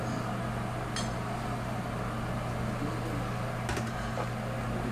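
Steady machine hum of kitchen equipment, with three short, sharp clicks spread through it as metal tongs knock in a plastic mixing bowl of chicken gizzards being coated in batter and flour.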